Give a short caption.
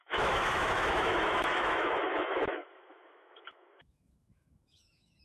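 Two very loud thunderclaps from nearby lightning, each starting suddenly and overloading the recording into distortion.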